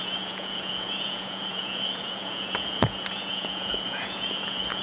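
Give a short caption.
Frog chorus, a steady high-pitched trilling, under rain falling on leaves, with scattered sharp ticks of drops.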